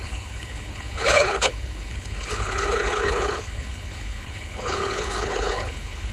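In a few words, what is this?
RC car motor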